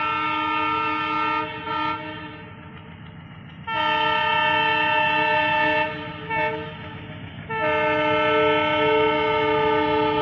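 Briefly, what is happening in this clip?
Train horn on a locomotive crossing a river viaduct.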